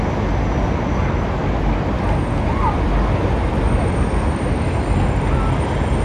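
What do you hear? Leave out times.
Twin-engine widebody jet airliner flying high overhead: a steady, distant engine rumble.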